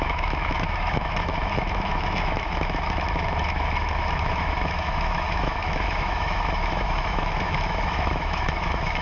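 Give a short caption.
Small plot combine harvesting soybeans, its engine and threshing machinery running steadily and heard up close from on the machine, with a steady whine among the noise.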